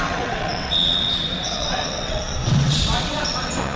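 Futsal shoes squeaking in short, high chirps on a wooden sports-hall floor. A ball thumps about three seconds in, and players call out.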